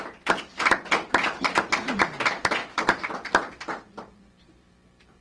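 Audience applauding, the separate claps distinct, dying out about four seconds in.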